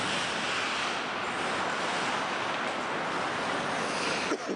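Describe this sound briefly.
Indoor ice-rink ambience during hockey play.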